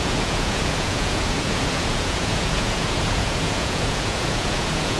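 Steady rushing of a small waterfall pouring into a rock pool.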